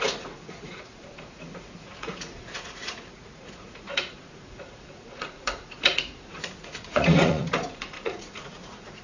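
Handling noise of a sealed lead-acid battery and its wire leads being moved by hand: scattered light clicks and rustles of the case and spade connectors, with a louder clatter about seven seconds in.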